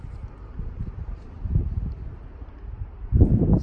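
Low, uneven wind rumble on the phone's microphone. A man's voice starts near the end.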